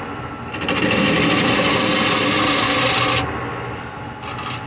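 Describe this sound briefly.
Gouge cutting the tenon off the bottom of a spalted birch bowl spinning on a wood lathe.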